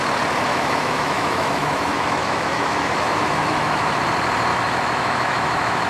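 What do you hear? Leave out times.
Heavy diesel water truck's engine idling steadily, with a low, even drone.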